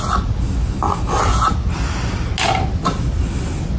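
A pencil scraping along a wooden edge in short strokes as a line is scribed, then two sharp knocks about half a second apart near the end.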